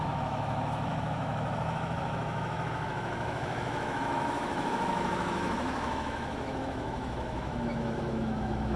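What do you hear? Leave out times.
Mercedes-Benz camper truck's diesel engine running under load as it pulls away up a steep dirt hill.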